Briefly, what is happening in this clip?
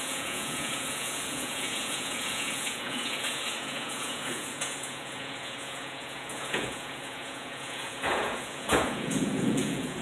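Heavy rain pouring steadily from a hurricane's outer band. A few short sharp knocks break through now and then.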